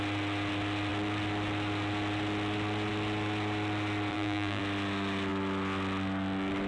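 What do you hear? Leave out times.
Hobbyking Pitts model plane's motor running at flying throttle, heard from a camera mounted on the plane: loud and steady.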